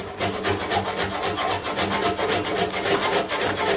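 Handsaw cutting through the end of a wooden plug in rapid, even back-and-forth strokes, trimming it close to the surface of the beam it is glued into.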